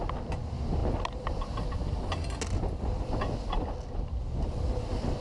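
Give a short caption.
PWS Twist fairground ride spinning at speed, heard from the rider's car: a loud, steady low rumble with scattered sharp clicks and knocks from the moving car.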